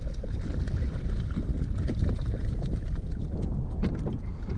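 Wind buffeting the microphone over water splashing as a small hooked kahawai thrashes at the surface and is lifted out, with scattered sharp clicks and taps throughout.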